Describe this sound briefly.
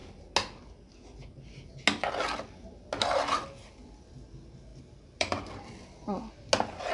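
Metal spoon scraping and knocking against a metal pot as thick cornmeal polenta is stirred.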